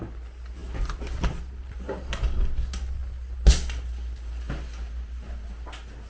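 Footsteps on the stone floor of a small porch: irregular taps and knocks, with one sharper knock about three and a half seconds in, over a steady low rumble.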